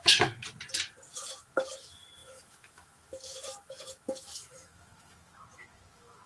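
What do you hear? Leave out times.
A hand mixing chicken with marinade and chopped herbs in a metal pot: irregular clinks and scrapes of bangles and fingers against the pot and a steel bowl.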